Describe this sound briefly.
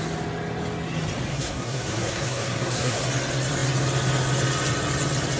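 Car engine and road noise heard from inside the moving car's cabin.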